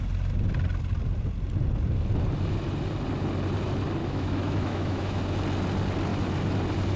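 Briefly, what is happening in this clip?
Sikorsky CH-53E Super Stallion, a three-engine heavy-lift helicopter, running close by: a steady, loud, low rotor and engine noise as it hovers low over the ground and flies off.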